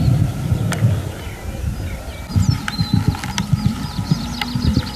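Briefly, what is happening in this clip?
An Irish Draught mare's hoofbeats on a sand arena.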